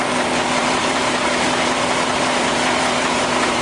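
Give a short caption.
Pneumatic die grinder running continuously while it grinds the steel cutting edge of a tractor finishing-mower blade to sharpen it: a steady machine tone under harsh grinding noise.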